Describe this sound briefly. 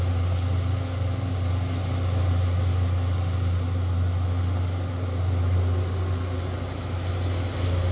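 Diesel engines of Komatsu crawler excavators running steadily under load as they dig, a deep constant drone.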